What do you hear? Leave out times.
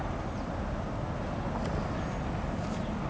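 Steady outdoor background rumble and hiss.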